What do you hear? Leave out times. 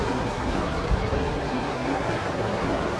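Strong wind: a steady rushing noise, with a low fluttering rumble where it buffets the microphone.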